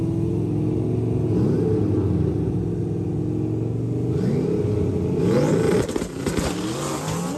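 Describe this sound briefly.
A drift car's engine revved up and down repeatedly, its pitch rising and falling.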